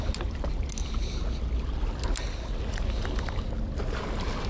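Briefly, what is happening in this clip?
Steady low rumble of wind buffeting a chest-mounted action camera's microphone.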